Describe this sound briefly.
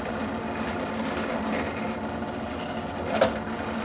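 Benchtop drill press motor running steadily with its bit boring through a 3D-printed TPU part.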